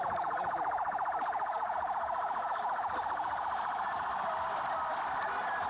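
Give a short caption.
Sirens of several police patrol cars sounding at once, their wailing tones overlapping into a continuous wavering chorus.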